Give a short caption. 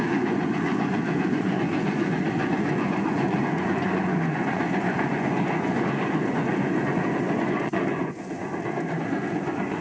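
Steam train running.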